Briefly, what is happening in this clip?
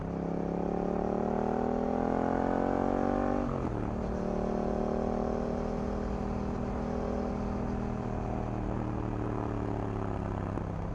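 Yamaha MT-07's parallel-twin engine through an Akrapovic full exhaust under way.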